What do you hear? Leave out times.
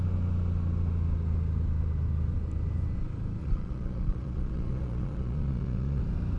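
Motorcycle engine, a Honda Deauville V-twin, running steadily on a descending mountain road, with wind rush.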